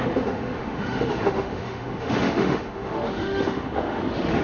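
E231-series electric commuter train running, heard from inside the passenger car: steady rumble and wheel clatter over the rails, with a louder rush about halfway through.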